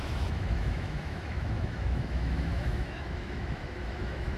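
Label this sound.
traffic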